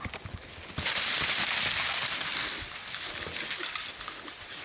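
A bow shot at a black bear: one sharp crack, then the bear crashing off through brush and dry leaves, with a run of snaps and rustling that fades over a few seconds.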